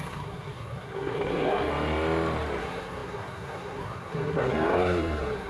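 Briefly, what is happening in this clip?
2001 Johnson 9.9 hp two-cylinder two-stroke outboard running at low speed.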